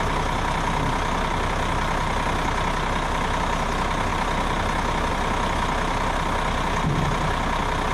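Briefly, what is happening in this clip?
Garbage truck dumping its load.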